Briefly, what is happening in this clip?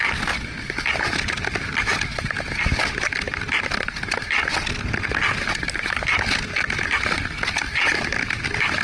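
Long-distance ice skate blades scraping and gliding over rough ploughed lake ice, in a steady rhythm of skating strokes.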